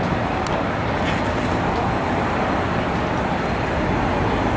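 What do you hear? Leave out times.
Steady hum of city road traffic, with a few faint clicks.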